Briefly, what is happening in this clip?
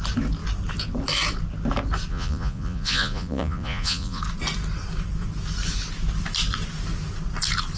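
A person chewing and biting food, with irregular wet clicks and crunches of the mouth, over a steady low hum.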